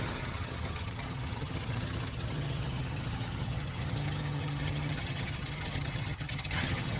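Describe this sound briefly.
Air-cooled Volkswagen 1600 flat-four engine, just started, running on a stand.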